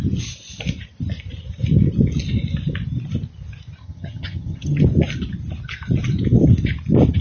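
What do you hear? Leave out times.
Outdoor walking ambience: irregular low rumbles and thumps of wind and handling on a handheld microphone.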